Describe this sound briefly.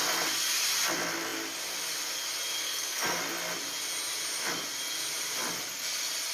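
Cordless power drill boring into the concrete moulding and wall.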